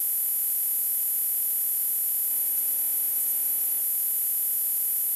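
Steady electrical hum and buzz, a low tone with a ladder of even overtones, under a constant high-pitched whine; it does not change through the pause.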